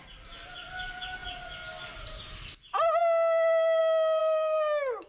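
A man's long, drawn-out shout calling a dog by name, held on one pitch for about two seconds and falling off at the end. It comes after a quieter, hissy stretch with a fainter drawn-out call in it.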